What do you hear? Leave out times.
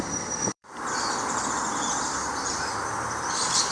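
Birds chirping in short high calls over a steady outdoor hiss, broken by two brief dropouts.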